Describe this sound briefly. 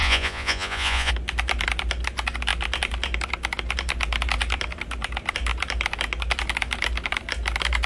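Continuous fast typing on a GMMK Pro mechanical keyboard fitted with NovelKeys Silk Milkshake linear switches and ASA-profile PBT keycaps: a dense stream of key clacks.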